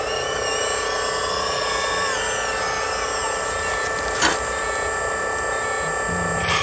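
Radio-controlled Hitachi Zaxis 360H model excavator's electric hydraulic pump running with a steady whine. A single sharp click comes a little past halfway, and a louder rush of noise lasting about a second comes near the end.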